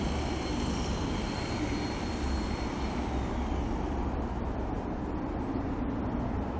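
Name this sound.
street traffic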